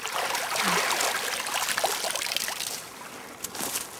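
Water trickling and splashing, swelling for about two seconds, as a landing net is handled at a stream's edge. A few sharp clicks of handling come near the end.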